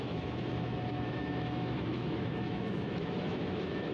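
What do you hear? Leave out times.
Diesel engine of a HAMM single-drum road roller running steadily at close range as the roller rolls slowly past, a dense, even machine noise with faint steady whines over it.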